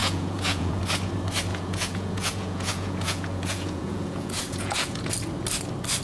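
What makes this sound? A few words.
brush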